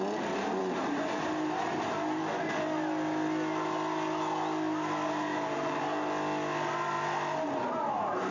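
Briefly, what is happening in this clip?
Several demolition-derby mini trucks' engines running hard at high revs.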